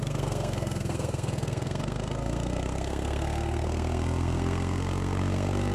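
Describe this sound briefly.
Coleman CT200U minibike's 196cc single-cylinder engine breathing through an aftermarket header pipe with the stock jet.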